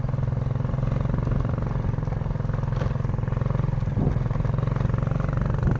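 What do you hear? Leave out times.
Motorcycle engine running steadily while riding, mixed with wind and road noise.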